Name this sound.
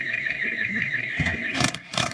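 rotary hammer drill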